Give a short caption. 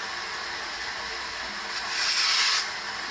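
Sound-fitted Dapol model of the 0-4-0 saddle tank steam locomotive Invincible playing its steam sounds through the model's small speaker.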